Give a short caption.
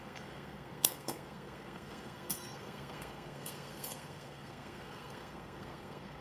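Metal surgical instruments clicking and clinking as they are handled.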